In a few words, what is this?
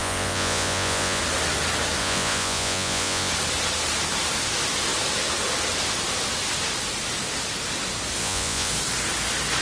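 car wash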